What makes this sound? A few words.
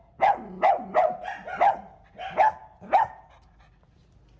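dog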